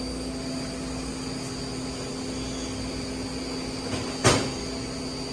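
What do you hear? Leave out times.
Steady machine hum with a low drone and a thin high whine, like air conditioning or equipment fans.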